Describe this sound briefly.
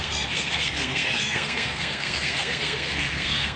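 A large mixed flock of waterbirds (swans, ducks and gulls) calling together.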